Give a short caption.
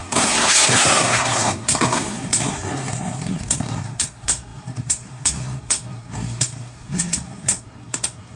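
Two Beyblade Burst tops, Cyclops C4 and Nightmare Longinus, launched into a plastic stadium.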